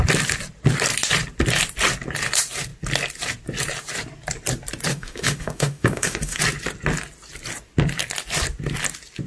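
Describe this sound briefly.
Clear pink slime full of foam beads being poked, pressed and squeezed by hand, giving a dense, uneven run of sticky pops, clicks and crackles.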